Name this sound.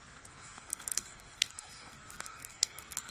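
bramble stem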